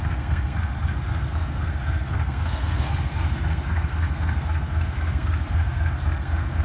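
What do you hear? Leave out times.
Pakistan Railways RGE-24 diesel-electric locomotive running at low speed as it hauls a coal train closer: a steady, pulsing low engine thrum that grows slightly louder.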